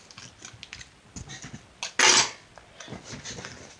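Handling noise from a handheld camera being moved about: faint clicks and rustling, with one short, loud noise about two seconds in.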